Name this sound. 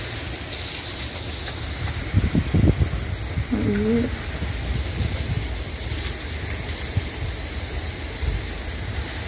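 bird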